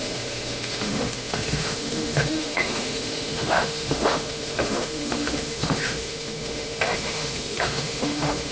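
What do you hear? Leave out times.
Diced potatoes frying in oil in a cast-iron skillet: a steady sizzle, with a spatula scraping and clicking against the pan at irregular moments as the potatoes are stirred and turned.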